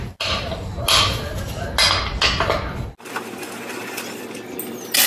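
Sharp metal clicks and clinks from a 5/16 Allen key working the axle bolt of a scooter's front hub-motor wheel: the loudest about a second in, more near two seconds, then quieter handling and one more click near the end.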